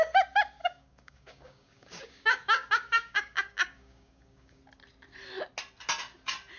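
A woman laughing in two bouts of quick, high-pitched bursts, with a few sharp clicks near the end.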